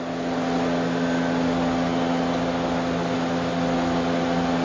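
Steady mechanical hum of running machinery, with several constant low tones, growing slightly louder just after the start.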